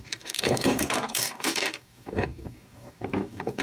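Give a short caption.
Small plastic dollhouse accessories being handled and tidied: an irregular run of light clicks, taps and rattles as pieces are picked up and set down.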